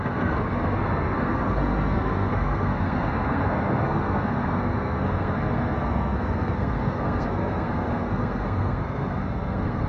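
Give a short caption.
Steady city traffic noise.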